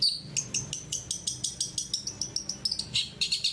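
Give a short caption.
Long-tailed shrike (cendet) singing in long runs of fast, high, repeated chattering notes, with imitations of Eurasian tree sparrow (burung gereja) chirps worked in, and a few short pauses between runs.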